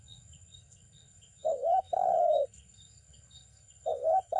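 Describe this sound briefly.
Spotted dove (tekukur) cooing.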